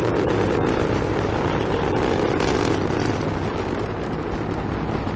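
Delta IV Heavy rocket climbing on full thrust: a loud, steady rumble of engine noise with a crackle running through it.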